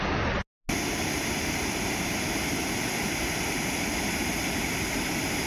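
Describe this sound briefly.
Flash-flood water rushing in a wadi, muddy water pouring over a low weir in a steady, even roar.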